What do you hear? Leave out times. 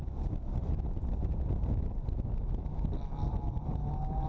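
Ford 351 Windsor V8 in a BMW E34 race car at full throttle, heard inside the stripped cabin: its note climbs in pitch as the car accelerates, several times over, over a constant heavy rumble and road and wind noise.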